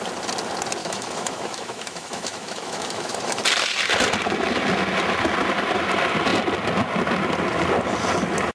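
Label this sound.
thunderstorm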